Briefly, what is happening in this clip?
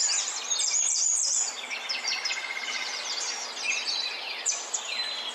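Several small birds singing and chirping in short repeated phrases over a faint outdoor hiss.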